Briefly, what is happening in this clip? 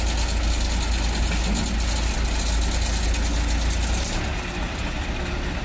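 Heavy diesel engines of an asphalt paver and a JCB 3DX backhoe loader running steadily at low revs.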